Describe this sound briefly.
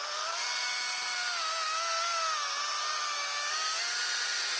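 Greenworks 40-volt cordless electric chainsaw cutting through a fallen tree trunk: a motor whine with chain rasp, its pitch dipping and recovering as the chain loads up in the wood.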